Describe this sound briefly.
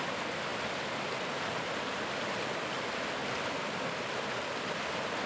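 Swift stream running high after rain, white water rushing and splashing over granite boulders in a steady, loud roar of water.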